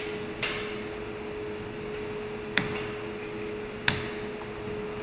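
Two sharp clicks, about three and four seconds in, with a fainter one near the start, as a mechanical seal's rotating part is handled and pressed down onto a stainless-steel agitator shaft, over a steady hum.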